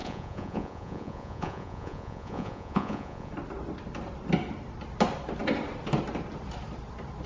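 Scattered clicks, knocks and rustling of hands working a wiring cable and plastic interior trim, with a few sharper knocks about halfway through.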